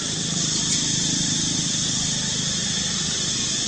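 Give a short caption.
Steady high-pitched drone of an insect chorus over a low rumble.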